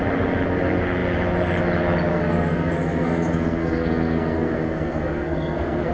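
Propeller aircraft flying overhead, a steady drone, with a few short high chirps about two and a half seconds in.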